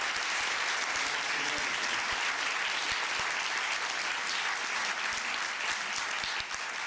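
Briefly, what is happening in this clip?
A packed audience applauding, with steady, dense clapping.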